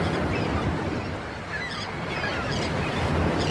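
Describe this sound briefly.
Outdoor ambience of birds calling.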